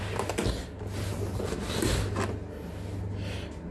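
Hard plastic seedling tray being handled and set down on a table: a few light clicks and knocks in the first second and another click about two seconds in, over a steady low hum.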